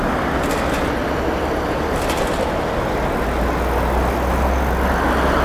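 City street traffic heard from a moving bicycle: a steady wash of road and traffic noise, with a low engine rumble growing stronger about halfway through and a few faint clicks.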